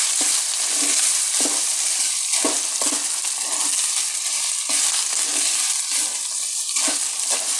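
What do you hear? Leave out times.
Minced beef and tomato paste sizzling in a nonstick frying pan, stirred and scraped over and over with a wooden spatula as the paste is fried to bring out its colour.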